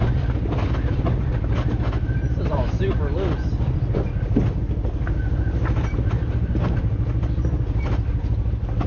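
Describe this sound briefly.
Side-by-side UTV engine running steadily at low speed while the machine crawls over a rocky, rutted trail. Scattered knocks and clatter come from the tyres and chassis working over the rocks.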